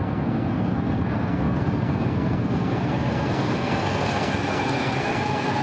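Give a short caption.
Long freight trains rolling past close by, BNSF double-stack container cars and auto-rack cars: a steady rumble of steel wheels on rail with clickety-clack over the rail joints.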